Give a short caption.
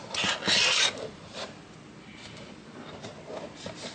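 Paper and cardboard rubbing and sliding as a stack of paper cards is pulled out of a snug cardboard box: short rustling scrapes.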